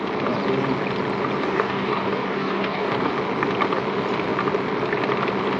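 Steady rushing hiss of river water flowing, with faint scattered ticks.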